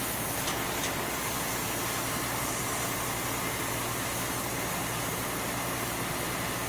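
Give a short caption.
Steady engine drone with a hiss over it from welding repair work on the steel structure of an elevated railway.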